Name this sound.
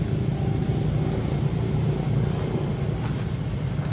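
motor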